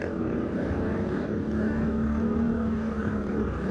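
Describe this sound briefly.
Can-Am Outlander 850 XMR ATV's V-twin engine running hard through the race, its pitch rising and falling as the throttle is worked.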